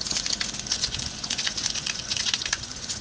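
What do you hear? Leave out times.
A thin stream of water pouring steadily from a spring's pipe spout and splashing onto wet rock.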